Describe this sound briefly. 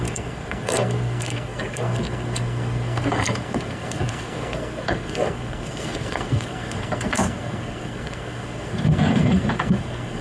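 Scattered sharp clicks and knocks of hands and tools working on a vintage tube TV chassis.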